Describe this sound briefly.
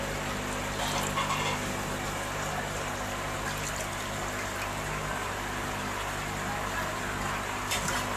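Water sloshing and splashing as a hand moves through a shallow tub of fish, over the bubbling of aeration and a steady low hum, with a few sharper splashes along the way.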